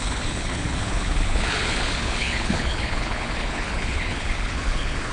Miaoli City, Taiwan - Train traveling through
Construction noise, Train traveling through, Zoom H4n+ Soundman OKM II
Miaoli City, Miaoli County, Taiwan